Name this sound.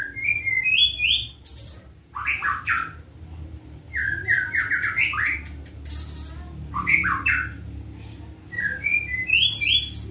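white-rumped shama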